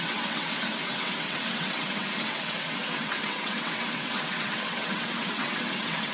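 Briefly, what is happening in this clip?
A stream of water pouring steadily into a plastic storage tote and splashing into the shallow water at its bottom as the tote fills.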